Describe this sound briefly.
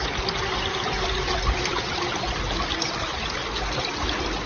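A faint, steady babbling of a small country stream.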